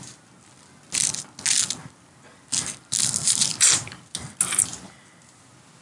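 Dry crinkling and crunching from hands breaking up cannabis and handling its plastic packaging while rolling. It comes in about six short bursts, the loudest about three and a half seconds in.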